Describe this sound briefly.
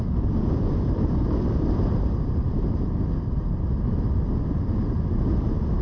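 Steady road noise of a car driving along: a constant low rumble with wind noise, unchanging throughout.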